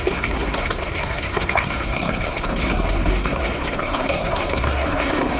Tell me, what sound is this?
Village foutain-1
A village foutain well nearby. Distant voices of children. A car drives by.
ambiance, field-recording, spring, village-fountain, village-noises